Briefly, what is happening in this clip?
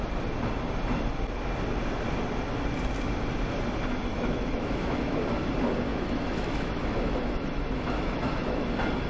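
A train running past on the track, a steady loud rumble of wheels on rails.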